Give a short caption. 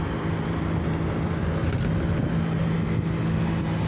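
Engine and road noise of a moving vehicle heard from inside it through an open window: a steady hum over road rumble.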